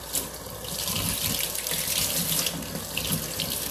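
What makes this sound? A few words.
water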